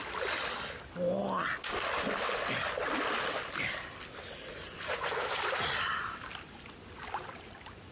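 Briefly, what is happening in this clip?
River water splashing and sloshing, in uneven bursts, as a man wades and works with his hands and a woven basket in shallow muddy water.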